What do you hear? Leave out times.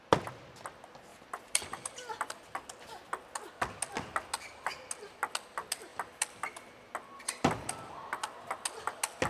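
A table tennis rally.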